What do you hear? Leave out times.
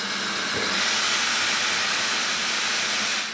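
Steam locomotive hissing steam.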